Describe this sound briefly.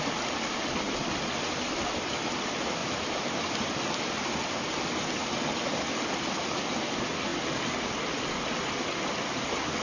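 Small rocky mountain stream rushing and splashing over stones in little cascades, a steady, even rush of water.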